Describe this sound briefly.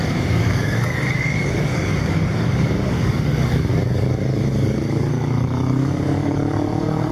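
A stream of motorcycles passing one after another, each engine revving up as the bike accelerates away, so that rising exhaust notes overlap continuously.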